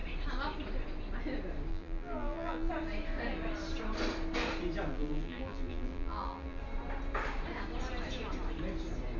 中山區永安里, Taipei city - soundwalk
Walking on the road, Then enter the restaurant, Traffic Sound, Binaural recordings, Zoom H4n+ Soundman OKM II
Taipei City, Taiwan, 16 February 2014